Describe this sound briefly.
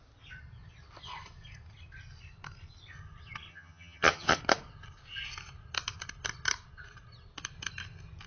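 Plastic clicking and tapping as a small plastic toy stove is handled.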